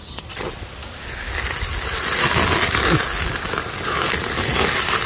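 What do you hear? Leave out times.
Eels on skewers sizzling over a charcoal fire, their juices hissing on the coals with a few small pops.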